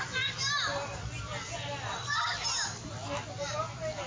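Macaques giving a run of high-pitched calls that glide up and down, loudest about two and a half seconds in, over a steady low hum.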